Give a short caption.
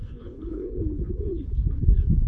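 Several feral pigeons cooing, their low rising-and-falling coos overlapping one another without a break.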